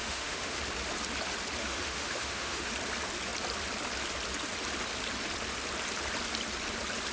Newry and Mourne, UK - Kilbroney Stream 1
Recorded with a pair of DPA 4060s and a Marantz PMD 661
20 February 2016, ~14:00